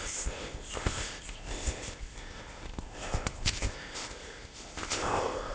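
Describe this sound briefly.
Mountain bike ridden over a dirt forest trail.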